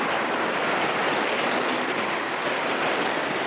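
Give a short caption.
Steady noise of diesel semi trucks running.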